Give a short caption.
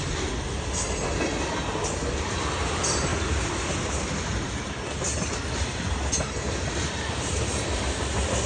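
Union Pacific freight cars rolling past close by: a steady rumble of steel wheels on rail, with repeated sharp clicks as wheel sets go by.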